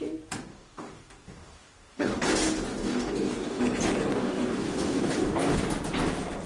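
Elevator car: a few clicks as a floor button is pressed, then, from about one and a half seconds in, a steady rushing noise of the car in motion, with a sharp click near the end.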